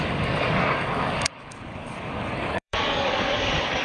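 Jet aircraft in formation flying past with a steady roar. About a third of the way in the sound drops sharply, builds back up, cuts out for an instant, then returns at full level.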